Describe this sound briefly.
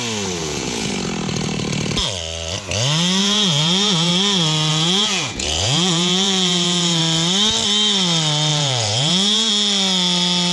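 Modified Makita/Dolmar 7900 79cc two-stroke chainsaw cutting into the trunk of a dead red gum eucalyptus at full throttle.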